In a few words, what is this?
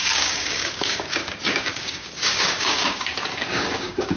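plastic packaging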